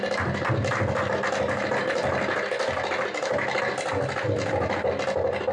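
Solo tabla played fast: a dense run of rapid strokes on the dayan (right-hand treble drum) ringing at its tuned pitch, with deep bass strokes from the bayan (left-hand bass drum) recurring throughout.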